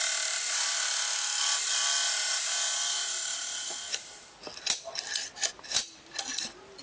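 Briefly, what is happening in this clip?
Belt grinder grinding a Sleipner steel knife blank, a steady hiss that runs for most of the time.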